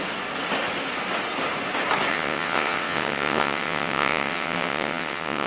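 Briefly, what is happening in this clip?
Mark 1 passenger coaches of a steam-hauled train rolling past close by, a steady rumble with the wheels clicking over rail joints. Now and then come brief high squeals of wheels on the rail.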